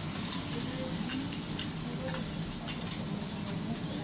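Bean sprouts, greens and wagyu steak sizzling on a steel teppanyaki griddle as they are stir-fried. A metal spatula clicks sharply against the plate several times.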